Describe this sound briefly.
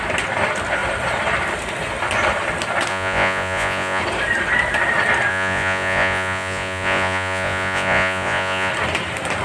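Open wood fire crackling steadily under a spit-roasted whole pig: a dense run of small clicks and pops over a constant hiss.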